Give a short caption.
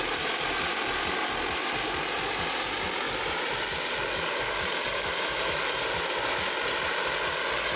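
Radio-controlled scale model helicopter flying with a sling load, its rotor and engine making a steady, dense noise whose pitch drifts slowly up and down.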